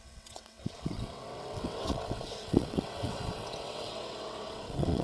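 Engine of a homemade 4x4 quad bike running, coming in about half a second in, mixed with irregular low thumps.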